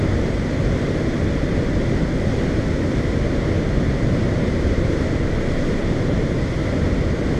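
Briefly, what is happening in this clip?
Waterfall pouring into a rock-walled plunge pool: a steady, loud rush of water with a deep rumble underneath.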